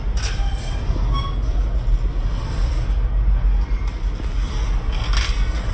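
Double-stack intermodal container train's well cars rolling past close by: a steady rumble of steel wheels on the rails, broken by a few brief metallic clanks and a short faint squeal about a second in.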